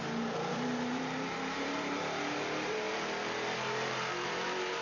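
Ford Mustang GT's 4.6-litre V8, fitted with a BBK cold air intake, making a full-throttle pull on a chassis dyno. The engine note rises steadily in pitch as the revs climb.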